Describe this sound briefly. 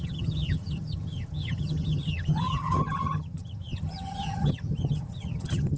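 A small flock of ISA Brown and Barred Rock laying hens clucking, with many short calls and a few longer ones.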